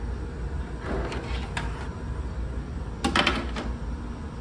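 Plastic serving tray handled: a rustle with a few clicks about a second in, then a sharp clatter a little past three seconds in as it is picked up. Under it the ferry's engines keep up a steady low rumble.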